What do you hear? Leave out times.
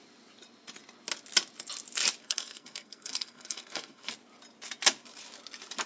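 Knife cutting through the crisp crust of a double-crust pizza: irregular crackling and scraping, with a few sharper clicks against the pan.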